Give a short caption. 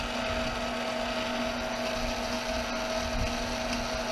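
Metal lathe running under power while machining a brake rotor hub, a steady motor and gear whine.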